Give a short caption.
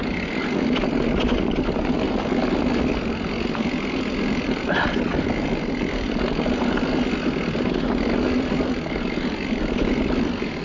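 Mountain bike riding down a dirt trail: the tyres rumble over the ground, and the bike rattles and jolts with occasional sharp knocks.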